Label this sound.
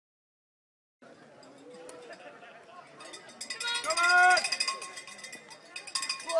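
cowbell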